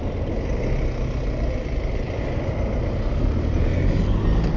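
Steady road-traffic noise: vehicles running along a busy avenue, a continuous rumble with tyre hiss.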